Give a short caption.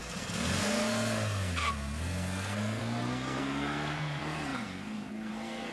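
Car engine accelerating through the gears.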